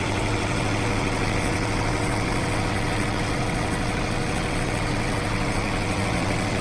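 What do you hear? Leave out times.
Wood-Mizer LT40 Wide hydraulic sawmill's engine running steadily at idle.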